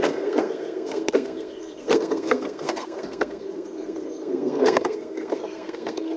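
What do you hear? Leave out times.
Summer bobsled rolling along its track and slowing as it brakes into the finish.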